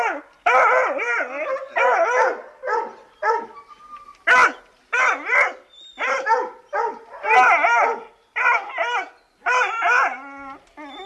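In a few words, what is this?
puppy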